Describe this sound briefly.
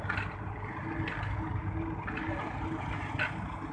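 Steady low drone of an idling engine, with a few faint clicks scattered through it.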